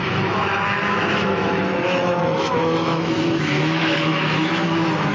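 Several sport compact race cars running on a dirt oval. Their engines rev at different pitches that rise and fall as the cars work around the track.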